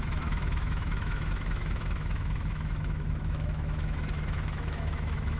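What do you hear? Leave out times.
Heavy diesel engine running steadily at idle, a constant low hum.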